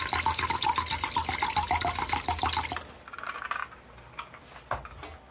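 Chicken broth pouring from a carton spout into the stainless steel inner pot of an Instant Pot, splashing with quick, even glugs; the pour stops about two and a half seconds in. A few small drips and faint knocks follow.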